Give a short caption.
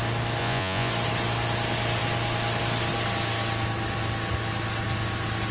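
Motorboat engine running steadily at speed as it tows, a low hum over the rush of the churning wake, with wind buffeting the microphone.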